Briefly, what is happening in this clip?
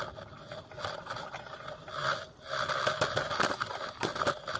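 Bicycle ridden over a rough dirt lane: a continuous rolling whirr with rattling and clicking from the bike.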